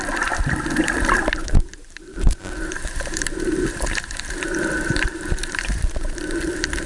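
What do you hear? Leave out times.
Muffled underwater water noise picked up by a submerged camera: a steady rushing hum that swells and fades irregularly.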